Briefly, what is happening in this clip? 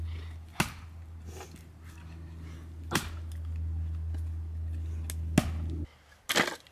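Axe blows splitting a wooden tree stump.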